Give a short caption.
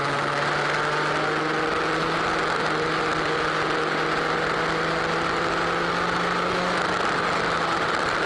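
West Bend two-stroke kart engine running hard, heard onboard, its pitch rising as it accelerates down the straights and dropping as it slows for corners, several times over. Loud and continuous.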